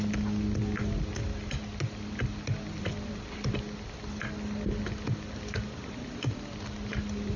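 Hand garden tools working dry soil: irregular sharp clicks and scrapes, two or three a second, over a faint steady hum.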